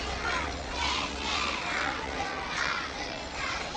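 Many children's voices talking and calling out over one another in a lively babble, with a low rumble underneath that fades about two seconds in.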